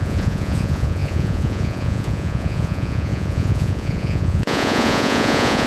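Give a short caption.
Steady low rumble of a bus's engine and tyres heard from inside the moving bus.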